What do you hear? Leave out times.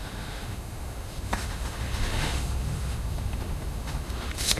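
Soft handling sounds over a low steady hum: a few light clicks and rustles as a flashlight is picked up, switched on and held over the boat's battery compartment.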